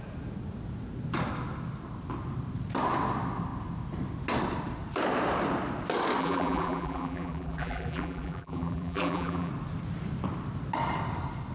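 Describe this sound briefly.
Tennis ball rally.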